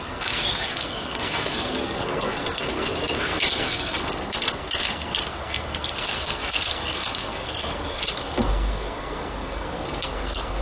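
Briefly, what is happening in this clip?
Retractable tape measure being pulled out and held taut, its blade rattling and clicking in scattered short bursts.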